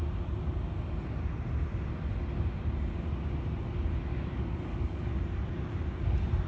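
Steady low rumble of a car travelling at highway speed, heard from inside the cabin: engine and tyre noise on the road.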